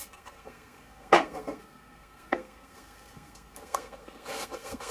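GT85 aerosol spray can hissing, then cutting off abruptly under half a second in. Two sharp knocks follow about a second apart, the first the loudest sound here. Then a cloth rag rubs over the motorcycle's bodywork in quick strokes.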